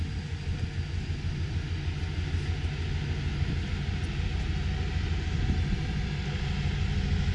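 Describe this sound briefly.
Low, steady engine rumble of a passing ship.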